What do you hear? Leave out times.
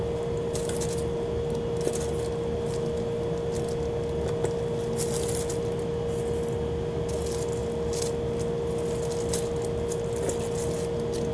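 Kitchen knife slicing octopus on a plastic-covered chopping board: soft, irregular cuts and scrapes with an occasional sharper tap, over a steady hum.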